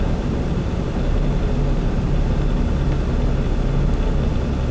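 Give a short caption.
Mazda MX-5 Miata running under throttle with its rear wheels spinning in deep snow, stuck on a drift: a steady low engine rumble.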